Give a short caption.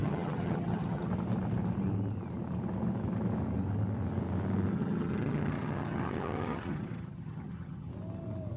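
Pro street muscle-car engines running through loud exhausts as the cars crawl past.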